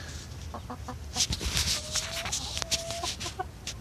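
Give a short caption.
Barred Rock and Australorp hens clucking, with several drawn-out pitched calls.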